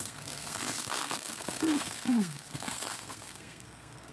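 Bubble wrap and plastic wrapping crinkling as a cardboard parcel is handled, quieter in the last second, with two short falling tones about two seconds in.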